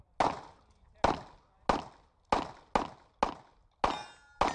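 Pistol fired eight times in an uneven string during a practical shooting stage, the shots about half a second to under a second apart. After the seventh shot, about four seconds in, a metallic ringing lingers for about a second.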